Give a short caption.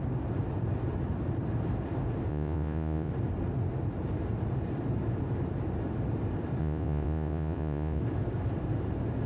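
Steady low drone of a car's tyre and engine noise, heard from inside the cabin while cruising at motorway speed.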